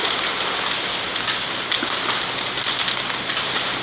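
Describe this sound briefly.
A large building fire crackling steadily, with frequent sharp pops and snaps of burning timber.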